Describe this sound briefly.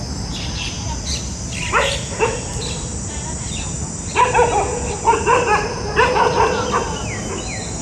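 Dog barking.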